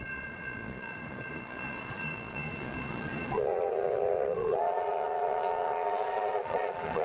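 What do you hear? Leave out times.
Victorian Railways A2 class steam locomotive A2 986 sounding its chime whistle.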